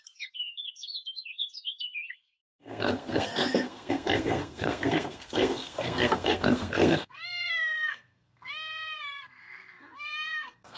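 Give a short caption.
A run of short clips of different animal and bird calls, cut one after another.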